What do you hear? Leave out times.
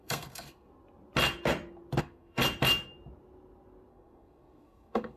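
Several sharp clacks and knocks of the metal portafilter being handled.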